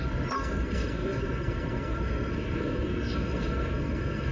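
Restaurant room noise with faint background chatter, and a single sharp clink about half a second in.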